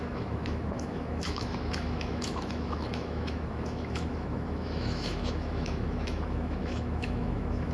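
A person biting into and chewing ripe fresh strawberries, with many short wet mouth clicks scattered throughout.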